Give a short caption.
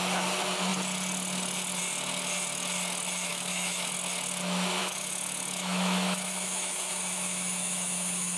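Angle grinder running at full speed with a steel knife blade pressed onto its spinning abrasive disc, grinding the steel away.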